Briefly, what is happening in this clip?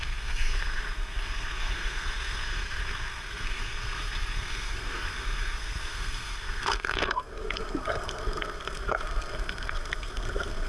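Sea water lapping and sloshing in a rock cave, heard at the surface.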